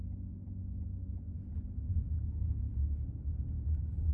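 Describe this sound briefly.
Car driving through city streets, heard from inside the cabin: a steady low rumble of road and engine noise.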